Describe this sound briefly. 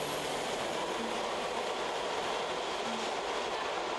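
Subway train running, a loud steady rail noise from the moving car, with a harp's plucked notes faintly audible over it.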